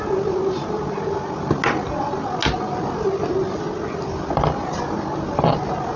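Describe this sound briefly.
Handling noise from fitting a small toy DC motor, its wires and plastic fan blade together.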